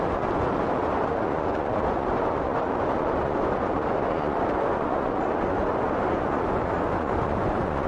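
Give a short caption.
Heavy rain pouring steadily onto flooded pavement: a dense, unbroken, muffled rush of noise.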